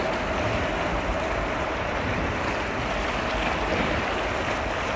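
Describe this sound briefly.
Waterside ambience: water washing against the shore with wind on the microphone and a faint steady hum, swelling into louder washes a few times.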